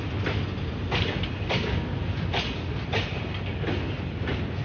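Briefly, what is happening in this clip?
BOXN open freight wagons rolling past close by, their steel wheels clacking over rail joints in a steady repeating rhythm over a continuous rumble.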